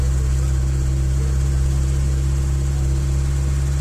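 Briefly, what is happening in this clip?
Bus engine and road noise heard from inside the cabin: a steady, loud, low drone as the bus cruises along.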